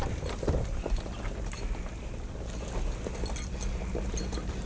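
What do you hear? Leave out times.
Truck engine running steadily, with wind buffeting the microphone and scattered knocks from handling.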